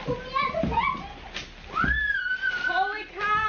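A young child's high-pitched voice calling out without clear words, with a long high call about one and a half seconds in, over the crinkling of a large plastic bag being pulled off the wagon.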